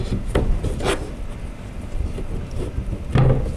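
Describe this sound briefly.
Painted wooden end panel of a doll bunk bed being worked down onto wooden dowel pegs: scattered light wooden knocks and clicks with rubbing between them.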